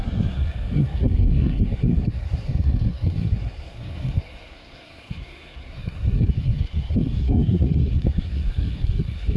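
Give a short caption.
Wind buffeting the microphone in uneven gusts, over a fainter steady hiss.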